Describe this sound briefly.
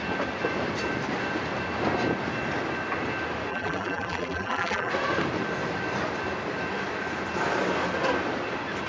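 Freight train tank cars rolling past at close range: a steady rumble of steel wheels with clickety-clack over the rail joints and a thin steady whine above it. Scattered sharp clanks from the cars.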